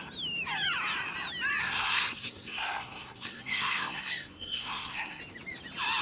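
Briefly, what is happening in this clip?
Babblers calling at a nest with chicks.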